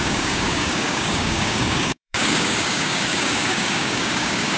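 Steady rush of river water, broken by a momentary silence about two seconds in.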